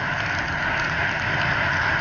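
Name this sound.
skis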